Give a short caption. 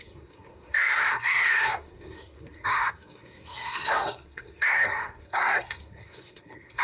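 A flock of house crows cawing: many short calls, singly and in quick runs of two or three, at irregular intervals.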